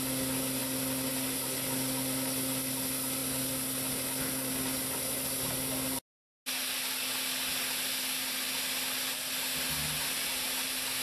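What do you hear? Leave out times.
A standing A4 Pacific steam locomotive, No. 60009 Union of South Africa, hissing steadily with a low hum under it.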